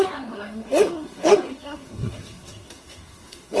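A dog barking angrily at other dogs that have come around: about four short barks in the first two seconds or so, roughly half a second apart.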